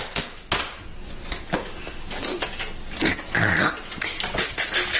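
Aluminum foil being crumpled and crinkled in the hands: a quick, irregular run of sharp crackles, with a short voice-like noise about three and a half seconds in.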